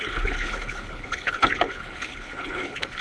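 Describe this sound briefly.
Water rushing and splashing along the bow of a racing kayak under way, in uneven surges, picked up close to the hull.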